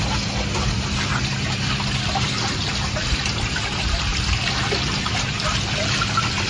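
Koi pond water trickling faintly, with a thin steady hum underneath.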